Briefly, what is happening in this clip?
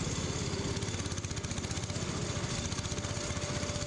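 Modified riding lawn mower engine running steadily under load, a rapid, even chatter of engine pulses.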